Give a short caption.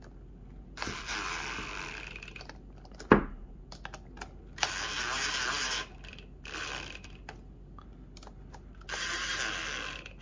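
Cordless DeWalt driver run in about five short bursts, driving the screws of an aluminum beadlock ring into an RC wheel a little at a time to walk the ring down evenly.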